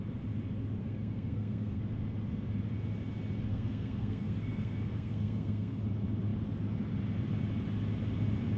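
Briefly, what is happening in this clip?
A Case IH 8120 Axial-Flow combine harvester runs steadily while cutting and threshing rye, a constant engine drone under the noise of the machinery and crop.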